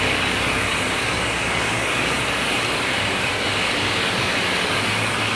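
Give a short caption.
Concept2 rowing machine's air flywheel spinning under hard rowing, a loud, steady whoosh of air.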